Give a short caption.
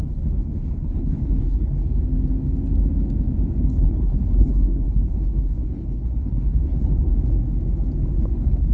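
Cabin sound of a Wuling Confero MPV being driven on a wet road: a steady low rumble of engine and tyres, with a few faint ticks here and there.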